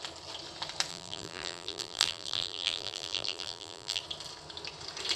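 Mustard and fenugreek seeds and a green chilli sizzling in hot oil in a small steel tadka pan, a steady hiss with many scattered sharp crackles and pops: the tempering for sambar.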